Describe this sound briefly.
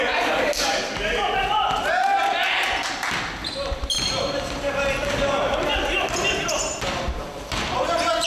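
Basketball game in a gym: players' voices calling out across the court over the thud of the ball being dribbled on the hardwood floor, all echoing in the hall.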